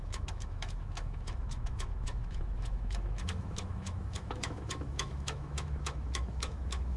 wind at Portland Marina 9.12.11
sailing masts in wind at Marina
Dorset, UK, 19 December 2011